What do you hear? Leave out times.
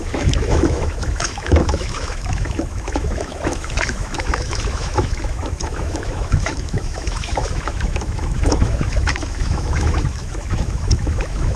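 Double-bladed kayak paddle stroking and splashing through the water, with wind rumbling on the microphone. Now and then there is a sharp knock.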